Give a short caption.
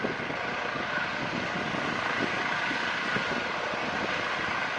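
Airbus Helicopters H155 (Eurocopter EC155 B1) with twin Turbomeca Arriel 2C2 turboshafts, running with a steady high turbine whine over rotor noise.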